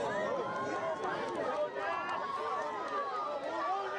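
Sideline spectators at a rugby sevens match shouting and calling out, many voices overlapping, as a player breaks away on a run.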